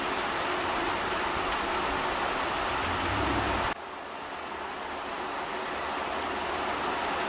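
Steady rain falling into a puddle and onto leaves: an even hiss with faint individual drop ticks. About halfway through the sound suddenly drops quieter, then gradually swells back.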